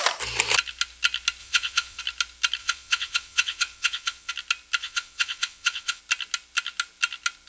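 Typing on a small keyboard: a fast, very even run of key clicks, about five or six a second.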